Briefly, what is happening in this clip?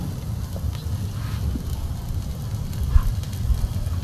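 Beef sizzling over a charcoal grill: a steady hiss with a few faint clicks.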